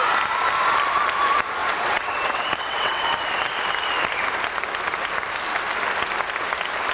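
Audience applauding, a dense steady clatter of many hands clapping that drops suddenly in level about one and a half seconds in. A high steady tone sounds above it for about two seconds near the middle.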